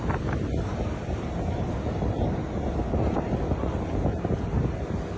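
Wind noise on the microphone over steady city street traffic noise.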